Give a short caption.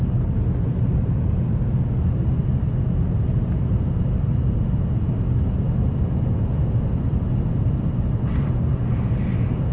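Steady cabin noise inside an Embraer ERJ-145.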